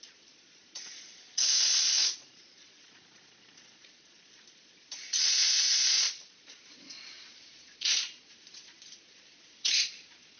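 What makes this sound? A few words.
welder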